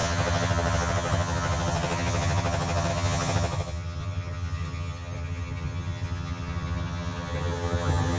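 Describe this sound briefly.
Light twin-engine propeller aeroplane running at steady high power on the runway, a deep even engine-and-propeller drone.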